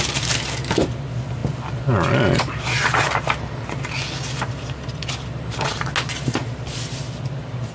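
Paper user-guide booklet being handled and its pages leafed through, with light rustles and scattered soft taps as it is set down on a table. A sharp tap about half a second in is the loudest sound, and there is a brief murmur of voice a little later.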